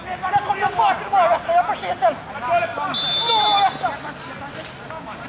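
Voices calling out across a football pitch, with a single short blast of a referee's whistle about three and a half seconds in.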